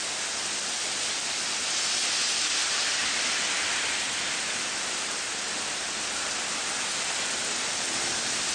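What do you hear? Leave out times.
Heavy downpour hissing steadily.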